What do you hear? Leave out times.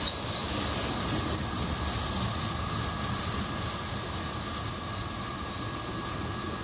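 Freight cars of a BNSF manifest train rolling past at close range, a loud steady rumble of wheels on rail with a thin, steady high-pitched wheel squeal running through it.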